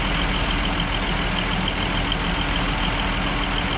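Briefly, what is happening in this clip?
Diesel railcar engines idling steadily, a constant low hum with a fast, even high-pitched pulsing over it.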